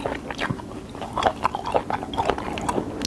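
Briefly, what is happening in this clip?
Close-miked chewing of spicy whelk and somen noodle salad: steady wet mouth clicks and smacks.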